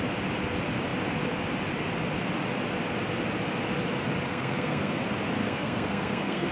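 Steady rushing whir of electric locomotives' cooling blowers running, with a faint steady hum through it; it gets a little louder near the end.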